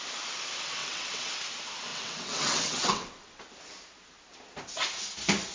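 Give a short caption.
Cardboard scraping and rustling as a retail toy box is slid out of a cardboard shipping carton.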